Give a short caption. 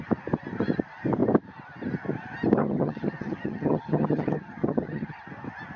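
A large flock of geese in flight, many birds honking at once in a dense, continuous chorus of overlapping calls.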